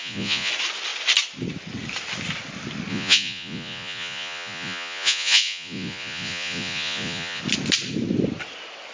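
A wooden stick being bent and split by hand, giving a series of sharp snaps and cracks a couple of seconds apart, some in quick pairs, with soft rustling and scraping of the stick between them.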